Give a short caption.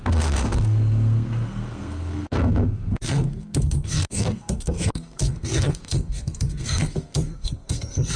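Kitchen knife slicing bell peppers on a bamboo cutting board: a run of scraping cuts and taps against the wood. Later a vegetable peeler scrapes along a carrot in quick, repeated strokes.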